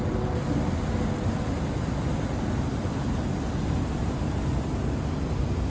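Steady roar of rushing water from a creek or waterfall: an even, continuous rush with no pauses.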